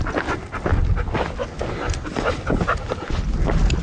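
Footsteps crunching on a dirt-and-gravel trail, several short crunches a second, with wind rumbling on the microphone.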